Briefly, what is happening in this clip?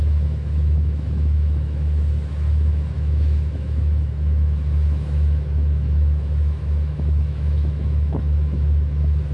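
Steady low drone of a boat engine heard from aboard the boat, throbbing regularly, with some wind on the microphone.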